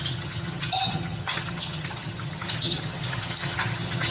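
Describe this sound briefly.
Batter-coated mango fish (topse) deep-frying in hot oil in a kadai: a steady sizzle and crackle with sharp pops scattered through it. The sizzle starts as the fish go into the oil, over a steady low hum.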